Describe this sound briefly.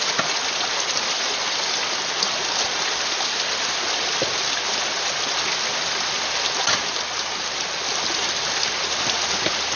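Axe strikes splitting firewood logs.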